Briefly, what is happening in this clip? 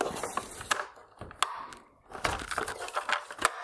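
Plastic parts of a Mercedes-Benz S-Class LED headlight being worked by hand: a run of sharp clicks, cracks and scraping as the inner reflector is popped off its mount and pulled out of the housing.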